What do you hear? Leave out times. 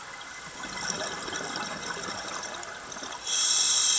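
Scuba diver breathing through a regulator underwater.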